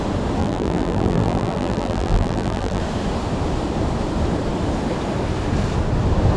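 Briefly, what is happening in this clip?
Ocean surf surging and breaking against a rocky sea cliff, with wind buffeting the microphone.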